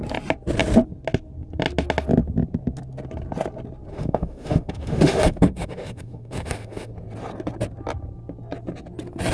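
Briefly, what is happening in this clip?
A cardboard toy box being handled and opened by hand.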